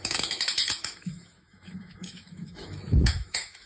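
Orange snap-off utility knife's blade being slid out, its slider ratcheting in a quick run of about a dozen clicks. About three seconds in comes a heavier knock, the loudest sound, followed by a single click.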